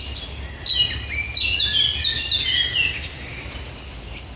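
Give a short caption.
Small songbirds chirping and twittering in quick runs of high notes, in four bouts separated by short lulls, over a steady low rumble.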